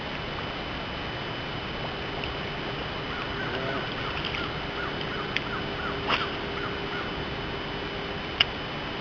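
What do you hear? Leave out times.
Steady outdoor background hiss on a boat on the water, broken by a few sharp clicks and faint short chirps.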